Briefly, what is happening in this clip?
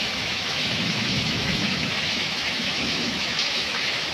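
Heavy tropical rain pouring onto a road and a shop awning as a steady, dense hiss.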